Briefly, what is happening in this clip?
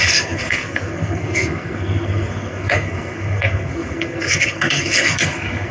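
Knife cutting a baked sponge cake on a plate: short patches of soft rasping as the blade saws through the crust, and about a dozen sharp clicks as the knife taps and scrapes against the plate.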